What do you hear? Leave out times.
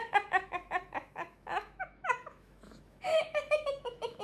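A person laughing in quick giggling bursts, two bouts of rapid "ha-ha" pulses, each starting higher and sinking in pitch.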